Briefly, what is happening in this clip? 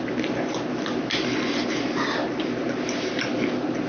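A person chewing a mouthful of bacon cheeseburger close to the microphone.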